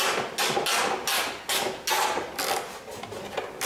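Small hand ratchet driving a screw into the plastic wheel-well liner: a short rasping click run on each back-stroke, about two or three strokes a second, with a brief pause about three seconds in.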